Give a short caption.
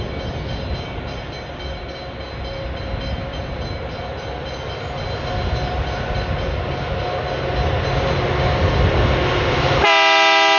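Diesel freight locomotives approach, with their engine noise building.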